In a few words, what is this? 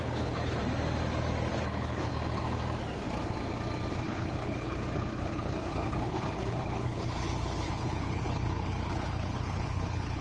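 diesel locomotive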